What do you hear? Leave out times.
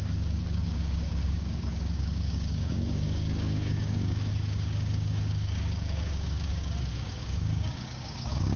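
Rally car engines idling with a deep, steady rumble.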